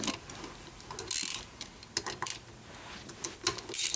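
Small hand ratchet clicking in two short runs, about a second in and again near the end, as oil pump mounting bolts are run down by hand.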